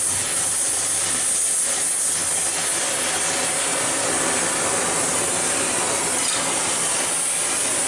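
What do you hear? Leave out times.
Oxy-acetylene torch flame burning with a steady, loud hiss while it heats a steel bar.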